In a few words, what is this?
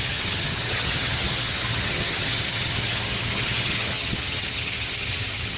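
steam locomotive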